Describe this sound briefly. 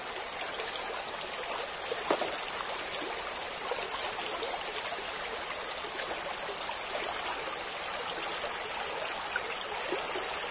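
Shallow rocky stream flowing, a steady rush of running water.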